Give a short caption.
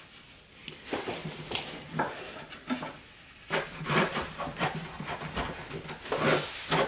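Oak baluster rails and a quick-grip bar clamp being handled on a wooden workbench: irregular wooden knocks, clicks and scraping as the glued pieces are pressed together and the clamp is fitted and tightened.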